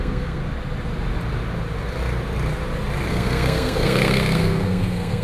虎尾新吉里, Huwei Township - At the intersection
temple fair, Baishatun Matsu Pilgrimage Procession, Firecrackers and fireworks
Yunlin County, Huwei Township, 3 March 2017